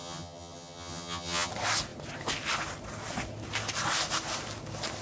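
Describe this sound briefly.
Soft rustling and handling noises close to the microphone as a waist sweat belt is wrapped around the waist and fastened over clothing, in scattered bursts rather than a steady sound.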